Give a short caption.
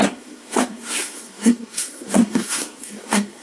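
Foamy iceberg slime being stirred with a stick in a glass baking dish, making sticky clicks and pops.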